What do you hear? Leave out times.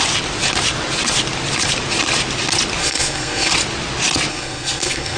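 Panini Pinnacle hockey trading cards flipped one at a time off a stack in the hands.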